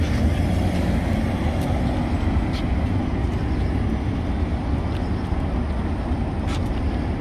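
Steady low outdoor rumble, like distant road traffic or wind on the microphone, with a few faint ticks.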